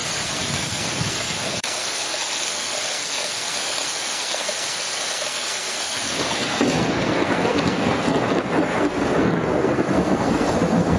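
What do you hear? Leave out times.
Heavy thunderstorm rain hissing steadily.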